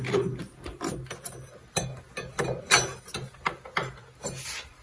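Irregular metal clicks and light knocks as a Polaris snowmobile brake caliper is handled and slid over its brake rotor.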